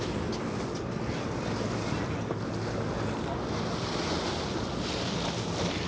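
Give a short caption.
Wind buffeting the microphone and water rushing past the hull on the open deck of a moving ship, over the steady low drone of its engines.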